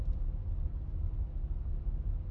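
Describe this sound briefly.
Steady low road and engine rumble heard inside a moving car's cabin at highway speed, with a faint steady hum over it.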